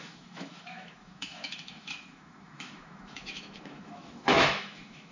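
Light clicks and taps of small metal engine parts being handled, with one sharp, loud metallic knock about four seconds in as a metal piece is set down on the workbench.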